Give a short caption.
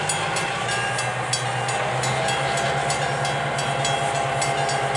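EMD GP10 diesel-electric locomotive running past at low speed.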